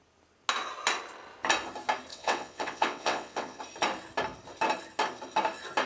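Metal cookware and utensils clinking in a quick, even run of strikes, about three a second, starting about half a second in.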